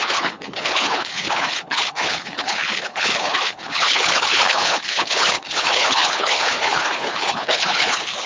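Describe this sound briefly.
Wind rushing over an action camera's microphone on a moving road bike, a steady hiss that keeps dipping and surging, mixed with the tyres rolling on asphalt.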